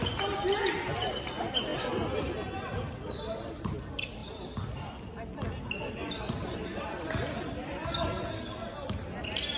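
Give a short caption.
A basketball bouncing on a hardwood court in a large gym, over indistinct voices of players and people courtside that carry on throughout.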